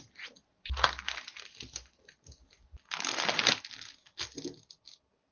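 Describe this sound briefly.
Thin plastic film wrappers of sliced cheese crinkling and tearing in several bursts as they are peeled off by hand.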